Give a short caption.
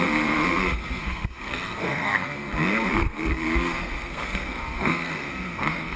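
Motocross bike engine revving hard and falling back again and again as the rider accelerates and shifts around the track, with wind buffeting the onboard camera's microphone as a low rumble.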